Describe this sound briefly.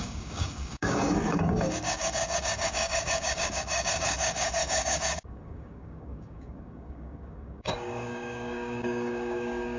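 Wooden spatula stirring and scraping perilla seeds around a dry pan as they roast, in quick rhythmic strokes.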